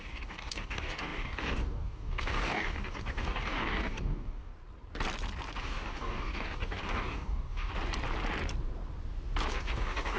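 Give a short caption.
A mountain bike riding fast down a rough dirt trail: heavy wind buffeting on the microphone, with tyre noise on the dirt swelling and fading and the bike rattling and knocking over bumps.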